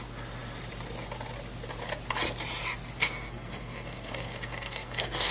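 Scissors cutting through a book page: a few short, quiet snips, spread out, with several close together near the end.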